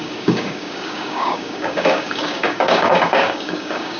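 Breaded smelt frying in an electric deep fryer: the oil sizzles steadily, with a few clinks and knocks from the wire fry basket and pans, the loudest about three seconds in.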